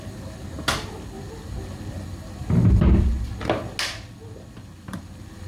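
Kitchen handling knocks: a sharp knock about half a second in, a heavier low thud around two and a half seconds in, which is the loudest, then two more sharp knocks close together and a faint tick near the end.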